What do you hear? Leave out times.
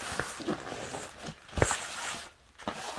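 Rustling and crinkling of a large diamond painting canvas and its plastic cover film being handled and unrolled, with scattered small taps.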